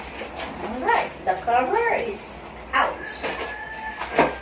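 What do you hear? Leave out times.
Cardboard and packing being handled while a large cardboard box is unpacked.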